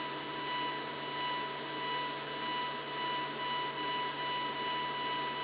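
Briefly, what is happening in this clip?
Laser engraver marking stainless steel.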